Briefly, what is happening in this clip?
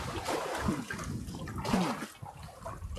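Sea water splashing and trickling against a small wooden fishing boat, in uneven washes with a few small knocks, over a low rumble.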